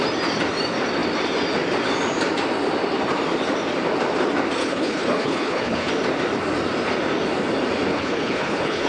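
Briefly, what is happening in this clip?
R142A subway train running through a tunnel, heard from inside the car: a steady rumble of wheels on rail.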